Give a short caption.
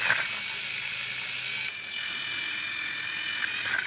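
Battery-powered Trackmaster toy train motors whirring steadily with a gear-grinding rattle as two engines push against each other, one of them derailed.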